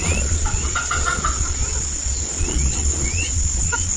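Turkey poults peeping in short, scattered rising chirps, with a few low clucks from the turkey hen about a second in.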